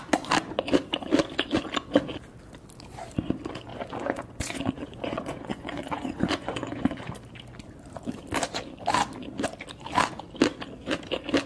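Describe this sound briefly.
Close-miked chewing of sushi rolls with a crunchy tempura flake topping: crunching, crackling and wet mouth clicks, in busy stretches with a few quieter pauses.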